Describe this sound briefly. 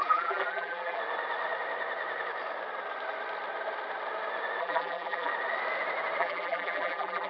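Electric RC truck's motor and gear drivetrain whining as it drives, the pitch rising and falling with speed.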